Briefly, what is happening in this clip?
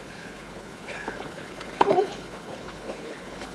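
Tennis ball struck back and forth by racquets on a hard court in a long baseline rally.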